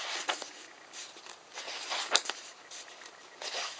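Paper rustling as the pages of a paperback workbook are turned by hand, in several short swishes, with a sharp snap of paper about two seconds in.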